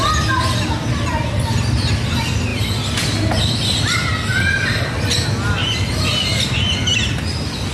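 Small birds chirping: many short, scattered calls over a steady low rumble.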